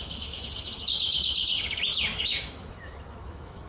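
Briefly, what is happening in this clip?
Birds singing.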